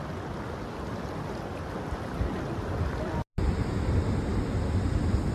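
A shallow mountain stream flowing over stones: a steady rushing of water. It cuts out for an instant about three seconds in.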